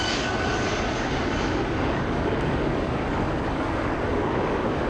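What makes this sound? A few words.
jet airliner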